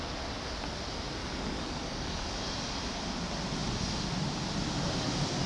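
Embraer E175 jet airliner's twin General Electric CF34 turbofans at takeoff thrust, heard from afar as a steady rushing noise as the jet lifts off and climbs. The noise grows slightly louder near the end.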